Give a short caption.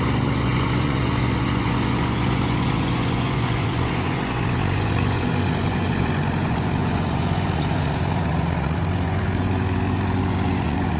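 Powertrac tractor's diesel engine working under load, hauling a heavily loaded trolley.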